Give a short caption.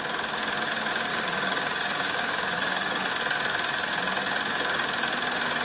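Metal lathe running steadily at speed, spinning a Bosch alternator rotor to turn down its copper slip ring. It gives an even hum with several fixed tones.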